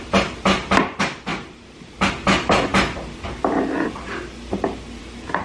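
Kitchen knife chopping shallots on a wooden cutting board: quick sharp knocks, about four a second, a short pause about one and a half seconds in, then another run, slowing to scattered knocks toward the end.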